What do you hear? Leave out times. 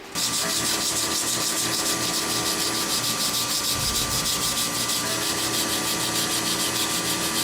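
Hand sanding of metal knife parts with abrasive paper.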